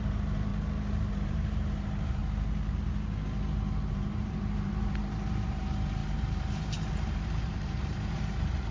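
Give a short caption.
A steady, unchanging low engine drone, like an engine running at constant speed, with a few faint ticks now and then.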